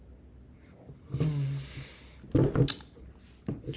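A man's low, wordless groan, then a short loud huff of breath with voice in it, the loudest sound here. Both sound like frustration over a hard question. A faint click comes near the end.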